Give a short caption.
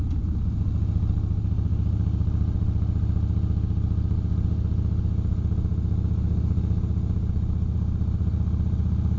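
Harley-Davidson V-twin motorcycle engine running under way, heard from the rider's seat with wind and road noise.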